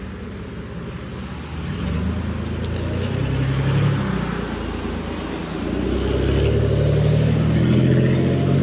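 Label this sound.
car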